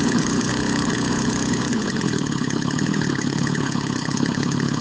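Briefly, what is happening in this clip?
50 cc two-stroke gasoline engine of a radio-controlled Ultimate aerobatic biplane being started: two brief bursts.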